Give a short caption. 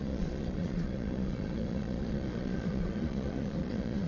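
A freight train of open-top gondola cars rolling steadily past: a continuous, even rumble of wheels on rail.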